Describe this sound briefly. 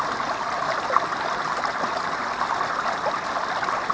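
Small creek running steadily through a narrow rock chute and splashing into a shallow pool.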